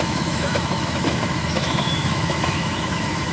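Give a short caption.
Ride-on scale live steam Mikado locomotive moving slowly under its own steam: a steady hiss over a low rumble.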